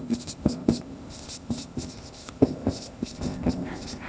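Handwriting on a board: a run of short, irregular pen strokes and taps.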